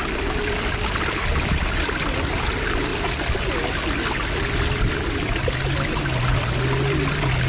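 Steady rush of running water. A low steady hum joins about five and a half seconds in.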